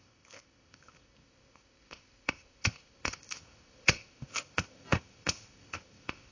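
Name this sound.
axe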